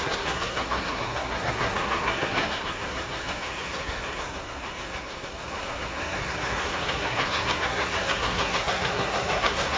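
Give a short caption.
Strasburg Rail Road No. 90, a 2-10-0 steam locomotive, running with its train.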